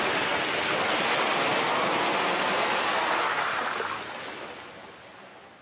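Sea surf washing onto a beach, a steady rush of waves. It swells about a second in, then fades away over the last two seconds.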